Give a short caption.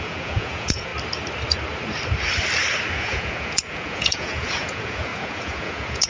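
Sharp metallic clicks from a Heritage Rough Rider .22 single-action revolver's cylinder being turned and handled by hand with the loading gate open.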